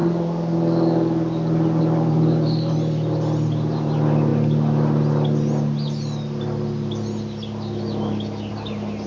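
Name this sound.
chimes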